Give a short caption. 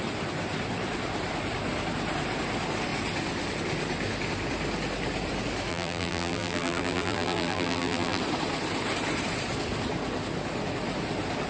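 Woolen mill machinery, carding and spinning machines, running with a steady mechanical din.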